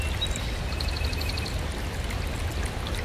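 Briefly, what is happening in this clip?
Small shallow stream flowing and trickling steadily over stones and debris as it refills after a blockage upstream was cleared.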